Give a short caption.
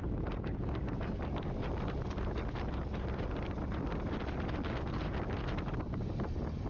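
Loud wind buffeting the microphone, with rapid crackling gusts, from riding in the open back of a moving pickup truck.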